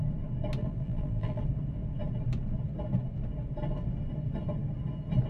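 Spirit of the Outback passenger train running, heard from inside the carriage: a steady, loud rumble with a few short sharp clicks.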